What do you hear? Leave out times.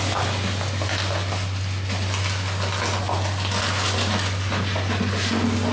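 A roll of paper art prints being unrolled and pressed flat by hand, the paper and tissue interleaving sheets rustling and crinkling in short bursts.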